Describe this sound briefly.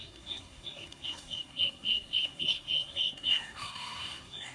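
Ducklings peeping in a rapid, almost unbroken string of short high calls. A few lower calls break in now and then.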